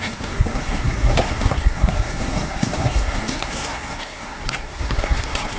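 Hoofbeats of a ridden horse trotting on a sand arena surface, a run of dull thuds.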